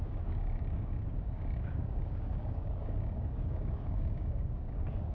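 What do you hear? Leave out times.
A car driving over cobblestone paving: a steady low rumble from the tyres, with wind buffeting the camera's microphone and a few faint ticks along the way.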